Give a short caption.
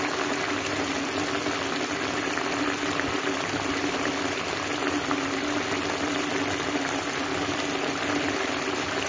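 Mackerel curry simmering in a frying pan on the stove: a steady bubbling hiss with faint scattered pops.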